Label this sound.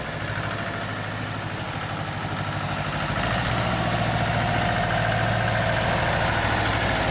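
tractor engine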